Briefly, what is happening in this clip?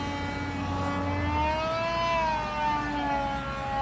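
Electric motor of a Freewing Moray clone RC model plane whining steadily in flight.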